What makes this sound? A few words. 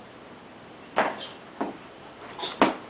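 toddler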